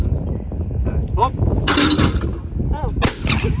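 A single shotgun shot, sharp and by far the loudest sound, a little over three seconds in.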